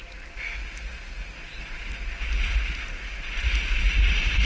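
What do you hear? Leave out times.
Snowboard sliding down packed snow, with wind buffeting the microphone; the rumble and hiss build as the rider picks up speed.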